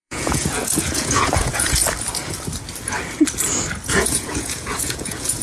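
Two fluffy puppies playing rough on bare ground: scuffling and knocking noises, with a single short bark about three and a half seconds in.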